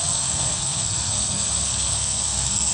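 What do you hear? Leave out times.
Steady high-pitched insect chorus that runs unbroken, over a low rumble, with three faint clicks.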